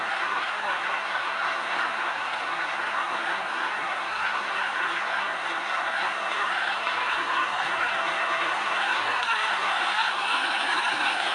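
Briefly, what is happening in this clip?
Model railway diesel locomotives running on the layout's track: a steady mechanical whir and rattle of small motors, gears and wheels on rail.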